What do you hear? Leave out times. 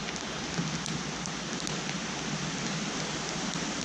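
Wood campfire crackling: sharp pops and snaps over a steady hiss.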